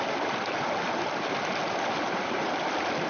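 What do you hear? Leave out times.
Muddy floodwater rushing along a shallow river channel, a steady, even rush of water.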